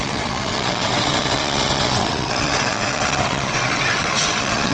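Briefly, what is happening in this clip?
Flatbed tow truck's engine running steadily.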